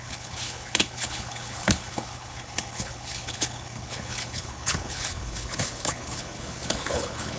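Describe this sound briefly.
A small kitten's paws tapping and scratching on a cardboard box and blanket: scattered light taps and rustles.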